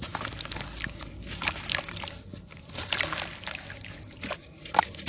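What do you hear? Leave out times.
Hands crushing mini mugs moulded from pure sand in a tub of water: continual sloshing and dribbling of water, with gritty crumbling and many small crackles as the wet sand breaks apart and falls back in.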